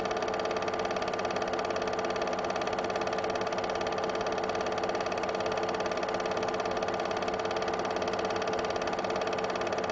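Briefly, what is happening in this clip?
8mm film projector running: a steady mechanical whir with an even hum that does not change.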